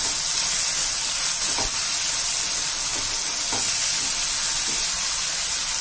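Small onions (shallots) and tomato pieces sizzling in hot oil in a stainless steel kadai, a steady frying hiss, while a wooden spatula stirs them, with a few soft knocks against the pan.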